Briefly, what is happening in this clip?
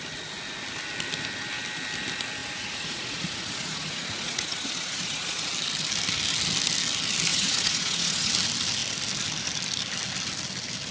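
N scale model train rolling along the track.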